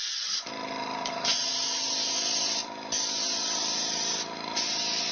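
A Master Airbrush G233 airbrush spraying water in loud hissing bursts as its freshly repaired trigger is pressed and released, about four times. Under the spray, a small airbrush compressor hums steadily from about half a second in.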